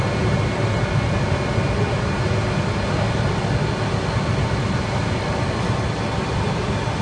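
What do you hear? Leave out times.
Rubber extrusion and vulcanization line running.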